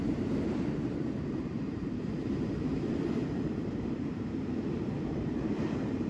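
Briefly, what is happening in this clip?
R46 subway trains running along an underground station platform.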